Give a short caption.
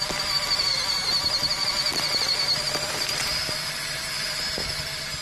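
MN99S 1/12-scale RC crawler driving over dry leaves and twigs: irregular sharp crackles and snaps of litter under the tyres over a steady, wavering high-pitched whine.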